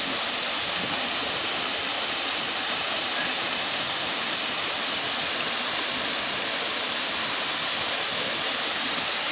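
Steady rushing of a small waterfall pouring over rock into a pool, an even sound with no splashes or breaks.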